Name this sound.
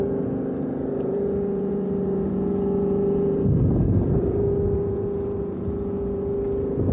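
RC car motor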